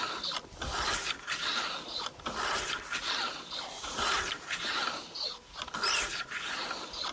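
Cleaning rod working a solvent-wet bore brush back and forth through a rifle barrel: faint scraping that swells and fades with each slow stroke.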